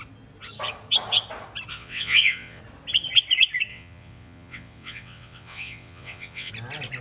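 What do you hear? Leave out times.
Caged red-whiskered bulbul singing.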